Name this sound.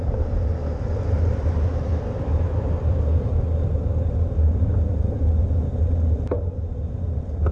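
wind noise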